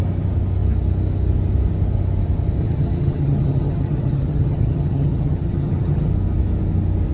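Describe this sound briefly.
Volvo B7RLE bus's D7C diesel engine and ZF automatic gearbox heard from inside the saloon while driving, a steady deep rumble from an exhaust that is blown.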